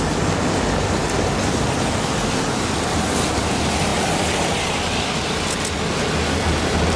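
Steady, rain-like hiss over a low rumble from EMD diesel locomotives moving slowly. The rumble grows a little stronger about halfway through, and a few light ticks come near the end.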